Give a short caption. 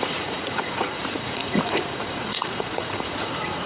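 Soft mouth sounds of a person chewing durian flesh: faint wet clicks and lip smacks.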